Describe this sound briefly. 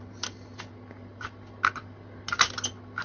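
Scattered sharp clicks and knocks of pliers on the painted steel body and axles of an old toy cement mixer truck while the wheel axles are worked loose.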